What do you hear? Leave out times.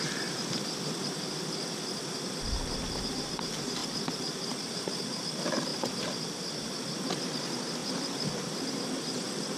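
Steady high-pitched chirring of crickets.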